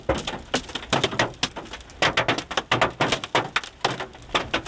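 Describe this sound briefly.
Hailstones striking a car's roof and windshield as many separate, irregular sharp knocks.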